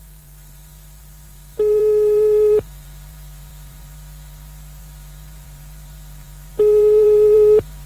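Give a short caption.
Telephone ringback tone.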